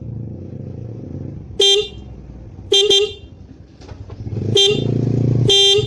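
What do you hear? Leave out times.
Motorcycle electric horn giving six short, irregular toots, one of them longer, set off by fingers touching a bare ring terminal wired to a transistor-and-relay touch circuit. A steady low hum runs underneath.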